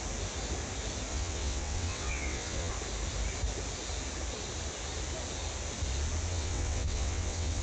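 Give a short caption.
Cicadas buzzing steadily over the rushing of a stream.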